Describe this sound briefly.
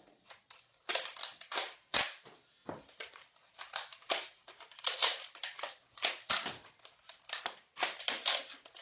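Nerf Zombie Strike Flipfury dart blaster being primed and fired again and again: a rapid run of sharp plastic clacks and snaps in quick groups, with short pauses between the groups.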